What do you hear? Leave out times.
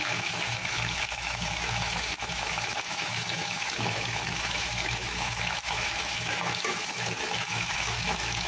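Chicken pieces deep-frying in hot oil in a pot: a steady sizzling hiss with scattered small crackles. Metal tongs turn the pieces in the oil.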